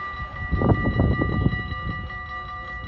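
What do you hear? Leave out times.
Level-crossing warning bells ringing steadily, with wind buffeting the microphone in low thumps.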